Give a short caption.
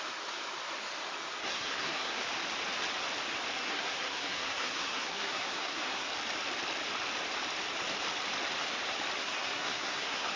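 Steady rushing of a flowing stream.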